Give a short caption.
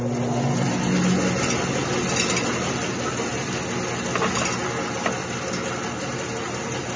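A sharp click.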